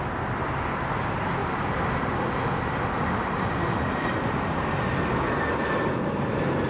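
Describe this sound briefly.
Jet airliners departing at takeoff thrust: a steady, loud engine roar with a faint high whine.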